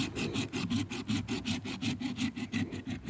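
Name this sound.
hand saw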